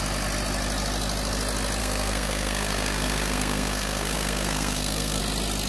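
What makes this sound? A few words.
tractor engine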